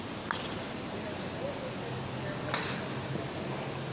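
A putter striking a golf ball once on a long putt: a single sharp click about half a second in.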